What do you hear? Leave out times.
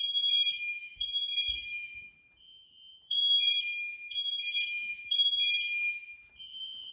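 Home fire alarm system in alarm, its horns sounding the temporal-three evacuation pattern.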